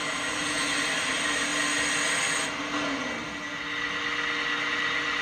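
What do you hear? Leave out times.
RC scale hydraulic excavator's pump running with a steady whine as the arm is worked.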